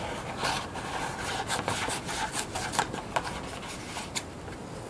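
Scissors cutting through a sheet of craft foam: a run of faint, irregular snips that falls quiet near the end.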